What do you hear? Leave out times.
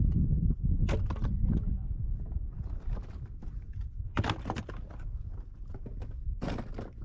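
A steady low rumble with a handful of irregular sharp knocks and scuffs.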